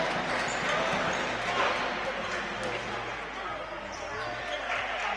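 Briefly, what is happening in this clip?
Basketball game sounds in a gym hall: a ball bouncing on the hardwood and sneakers squeaking.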